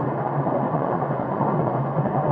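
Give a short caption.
Weak, distant AM broadcast on 1260 kHz through a 1934 Philco 60MB tube radio: steady static and noise with faint, wavering, unintelligible station audio buried in it and a low steady hum, the sound of long-distance skywave reception.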